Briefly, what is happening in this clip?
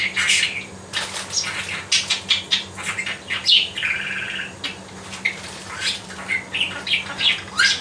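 Knife and cutlery clinking and scraping on ceramic plates as a cake is sliced and a piece is moved onto a plate. Sharp clicks are scattered throughout.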